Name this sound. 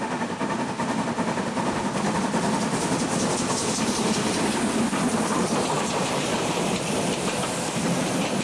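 steam locomotive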